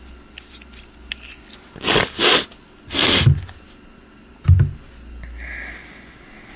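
A man coughing: two quick coughs, a longer one, then a short sharp cough, the loudest, about four and a half seconds in.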